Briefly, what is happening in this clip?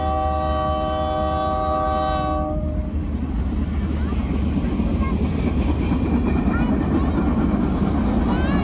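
BNSF freight train passing at a grade crossing: diesel locomotive engines rumble as it approaches.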